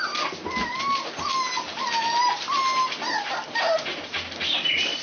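Puppies whimpering: a string of short, high, wavering whines one after another, with newspaper rustling and crackling under their paws.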